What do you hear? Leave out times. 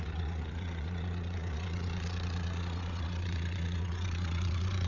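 Swaraj 963 FE tractor's 60 hp diesel engine running steadily under load while it drives a rotavator tilling the soil.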